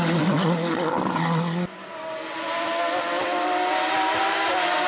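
Hill-climb competition car engine at full throttle, its note wavering, cut off abruptly about two seconds in. A second car's engine then comes in quieter, its note climbing steadily and growing louder as it approaches.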